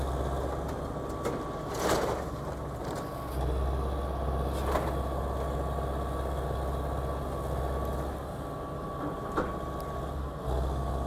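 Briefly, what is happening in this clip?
Excavator's diesel engine running steadily during a building demolition, with a few sharp impacts of breaking material.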